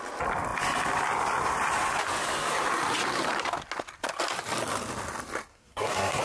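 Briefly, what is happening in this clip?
Skateboard wheels rolling on rough concrete, with several sharp clacks of the board hitting the ground.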